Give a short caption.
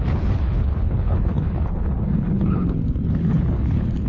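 Wind buffeting a handlebar-mounted camera on a moving motorcycle, over the steady low drone of motorcycle engines riding in a group. In the later half the engine note rises and falls a little as the bikes change speed.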